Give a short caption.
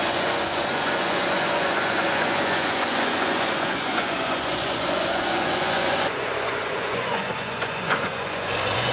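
Caterpillar D6C crawler dozer's diesel engine running hard under load while the blade pushes a mound of dirt.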